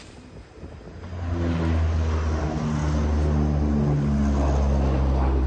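Engine noise of an aircraft flying low overhead, coming in loud about a second in and holding steady, a deep rumble under a hiss.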